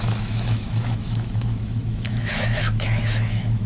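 A steady low hum, with faint whispering over it, most noticeable just past the middle.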